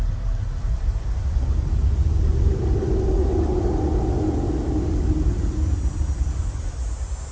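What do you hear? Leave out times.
Dark ambient soundtrack.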